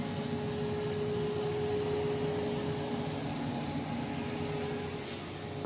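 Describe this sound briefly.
Cooling fans of a barley fodder growing cabinet running.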